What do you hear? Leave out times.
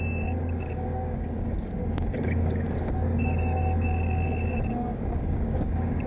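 Volvo excavator's diesel engine and hydraulics working steadily while the bucket digs a footing, heard from the cab.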